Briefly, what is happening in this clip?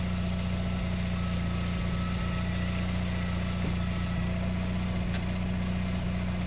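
Cub Cadet 582 Special garden tractor engine running steadily while driving its rear-mounted Model #1 tiller.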